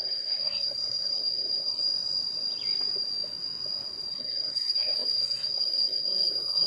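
Insects singing in a steady, unbroken high-pitched drone that grows slowly louder.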